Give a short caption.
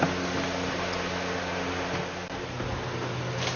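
Kraft-paper facing on R-15 fiberglass insulation batts crinkling and rustling as the batts are handled and pressed into the wall studs.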